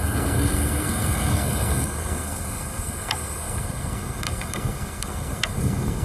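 Outdoor background noise: a steady low rumble with a high hiss over it, broken in the second half by about five brief sharp clicks.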